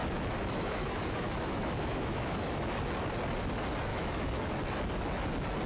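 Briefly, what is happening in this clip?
Loud, steady rush of wind over the microphone of a camera on a car moving along a road, with the car's road noise beneath it.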